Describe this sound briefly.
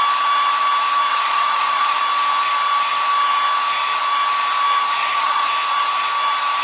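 Hair dryer running steadily: a constant rush of blown air with a steady high-pitched motor whine.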